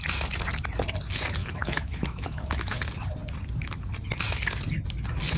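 Cats chewing and crunching on corn on the cob and dried fish: a quick, irregular run of crunchy bites.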